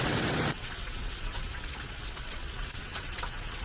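Heavy rain falls for under a second, then cuts off sharply to pork belly sizzling on a grill pan, a quieter hiss with small crackling pops.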